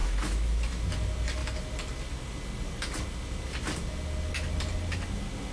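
Computer keyboard being typed on: slow, irregular key clicks as a short command is entered, over a low steady hum.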